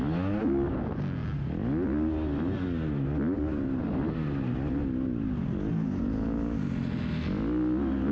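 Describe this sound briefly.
Motocross dirt bike engine being revved up and down on the track.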